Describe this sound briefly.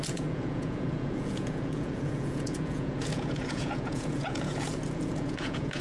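Scattered light plastic clicks and crinkles as a trading card is handled and slid into a clear plastic card sleeve, over a steady low hum.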